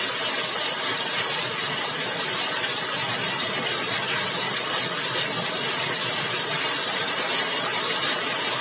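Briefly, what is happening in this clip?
Heavy rain falling steadily in a windy storm, an even hiss, with gusts of wind adding a low rumble now and then, strongest late on.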